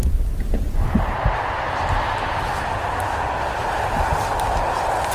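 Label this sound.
reindeer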